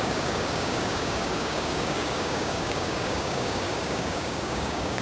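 Strong wind rushing steadily through the trees. There is a brief faint click near the end.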